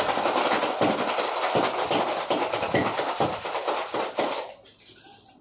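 Ice rattling hard inside a stainless steel cocktail shaker during a vigorous shake: a fast, continuous clatter that stops a little before the end.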